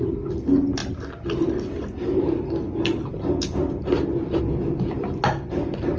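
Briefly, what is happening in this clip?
Close-up wet chewing and lip-smacking of someone eating rice and greens by hand, with sharp clicks, some from fingers working the food on the plate.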